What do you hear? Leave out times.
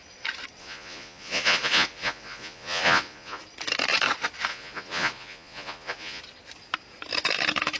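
A knife working green bamboo.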